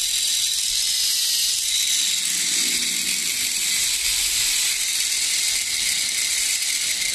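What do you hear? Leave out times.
Small DIY RC gearbox driven by a brushless motor salvaged from a DVD drive, running at speed: a steady high gear whir made of fast, fine clicking.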